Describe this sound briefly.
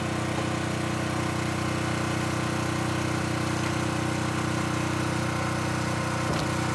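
An engine on an electrofishing boat running steadily at one constant speed, an even drone with no change in pitch.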